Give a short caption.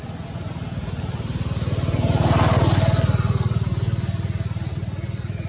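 A motor vehicle passes close by.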